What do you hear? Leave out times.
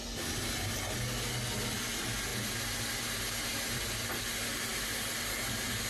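Focus Seiki TP-750 CNC vertical machining center running.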